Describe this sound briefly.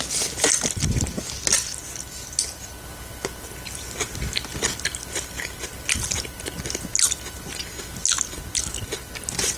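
Close-miked chewing and crunching of a vegetable salad with shredded cabbage, in irregular bites, with sharp clicks and scrapes of a spoon in a clear plastic takeaway box.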